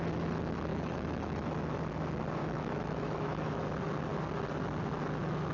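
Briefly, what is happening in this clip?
Car cruising at speed, heard from inside the cabin: a steady engine drone at an even pitch over continuous road and wind noise.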